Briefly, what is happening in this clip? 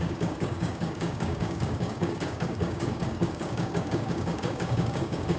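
CNY E900 computerized embroidery machine stitching a design, its needle running in a rapid, even rattle as the hoop moves the fabric.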